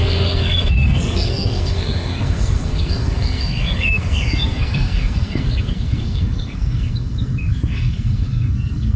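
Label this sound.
bird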